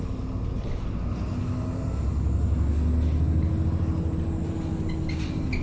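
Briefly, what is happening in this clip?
Dennis Trident 2 double-decker bus heard from inside the passenger cabin: its diesel engine runs with a steady low rumble.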